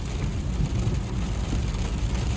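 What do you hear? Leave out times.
Car driving on a wet road in rain, heard from inside the cabin: a steady rumble of engine and tyres on the wet surface, with rain hissing on the car.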